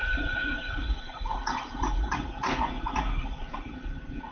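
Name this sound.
hand tools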